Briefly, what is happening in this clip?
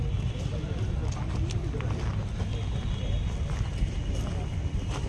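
Outdoor ambience of people walking on a dirt site: a steady low rumble of wind on the microphone, with footsteps and faint voices.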